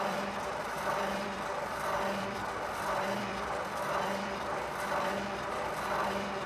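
Stepper and servo motors of a kinetic light machine driving its 3D-printed carriage and mirror ball along a rail. The machine runs steadily over a noisy hiss, with a low tone that pulses about once a second.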